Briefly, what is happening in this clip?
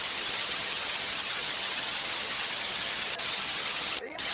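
Loud, even static hiss that drowns out the crowd, switching on and off abruptly and dropping out briefly several times, when voices from the crowd come through.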